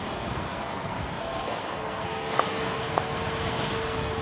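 HSD Super Viper 105 mm electric ducted-fan jet flying overhead: a steady rushing whine of the fan with a thin high tone running through it. Two short clicks come about halfway through.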